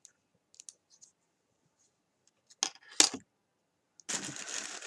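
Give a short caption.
Handling sounds of knitting work: light metallic clicks and clinks from metal knitting needles, and rustling of the knitted piece and yarn, in short separate bursts.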